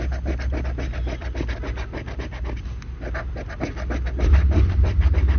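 Scratch-off lottery ticket being scratched with a round scratcher: fast, even back-and-forth strokes rasping the latex coating off the paper's number spots. A low steady rumble sits underneath and grows louder near the end.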